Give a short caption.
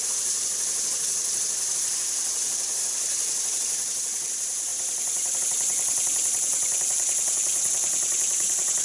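Model oscillating-cylinder steam engine running on steam, with a steady hiss of escaping steam.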